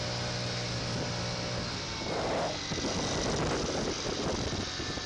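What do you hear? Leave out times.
Moped engine running while riding.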